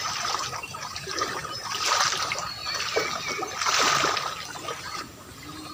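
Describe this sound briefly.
Pond water splashing and sloshing in irregular bursts as a man wades waist-deep and churns the water with his hands.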